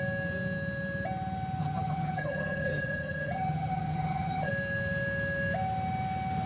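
Railway level-crossing warning alarm sounding a two-tone signal, switching between a lower and a higher tone about once a second, the warning that a train is approaching while the barriers are down. A low rumble from queued car and motorbike engines idling runs underneath.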